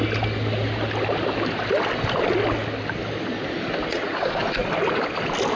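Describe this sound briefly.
River water moving and sloshing around an angler wading in a shallow stream, with a few sharp clicks scattered through it.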